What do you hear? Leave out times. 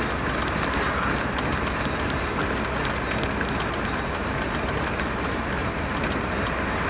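Steady road noise of a car driving at speed on a motorway, an even rumble of tyres and engine.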